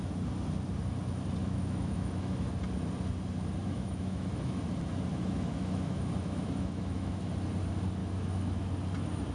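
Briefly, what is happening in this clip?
Small propeller plane's engine and propeller running at takeoff power, heard inside the cockpit. A loud, steady drone with a deep hum, held through the takeoff roll and climb.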